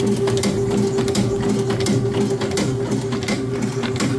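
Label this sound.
numbering machine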